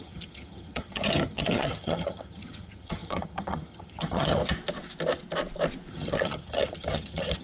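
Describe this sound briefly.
Bolts and cast-iron parts of a Farmall H hydraulic pump being handled and set in place: scattered light metallic clicks and clinks with handling noise.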